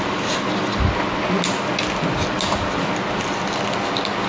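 Polariser film being peeled off an LED TV panel with a blade tool: a few sharp clicks and small crackles, the loudest about halfway through, with a soft low thump about a second in.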